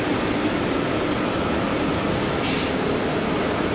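Steady noise of heavy trucks running at the kerb, with a short hiss of air about two seconds in.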